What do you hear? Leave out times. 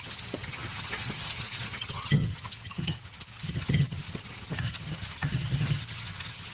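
Food sizzling on a hot tabletop stone grill, a steady crackle throughout, with scattered soft knocks and clicks from cutlery and handling of the food.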